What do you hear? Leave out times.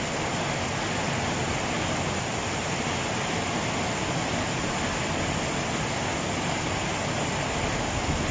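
Torrential tropical rain pouring down in a steady, even rush.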